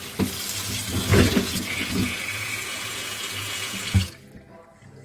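Water from a kitchen tap running onto white asparagus spears in a stainless steel sink, with a few knocks as the spears are handled. A sharp knock comes just after four seconds, and the water stops abruptly.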